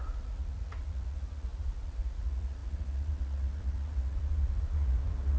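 Steady low rumble of background noise on the microphone, growing slightly louder towards the end, with a single short click about half a second in.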